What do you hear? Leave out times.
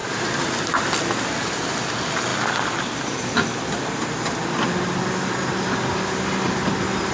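Outdoor noise through a phone microphone.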